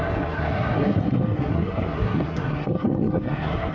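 Norfolk Southern GP38-2 diesel locomotive, with an EMD 16-645 two-stroke V16, running steadily as it approaches, the engine drone low and even. Wind buffets the microphone in gusts about one and three seconds in.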